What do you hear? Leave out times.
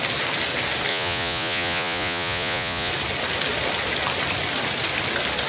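Steady rain falling on wet gravel and into puddles, with a small stream of runoff water pouring down and splashing into a puddle.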